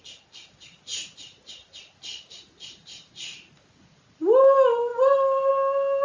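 A woman imitating a steam train with her mouth: a string of about a dozen short hissing 'ch' puffs, three or four a second, then about four and a half seconds in a loud vocal 'woo-woo' train whistle held on one note.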